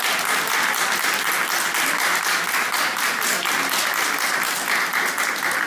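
Audience applauding, with one person clapping steadily close by at about three claps a second; the applause dies away near the end.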